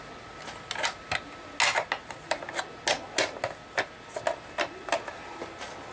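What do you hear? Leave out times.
Hard plastic craft tools and a wax melting pot being handled and set down on a tabletop.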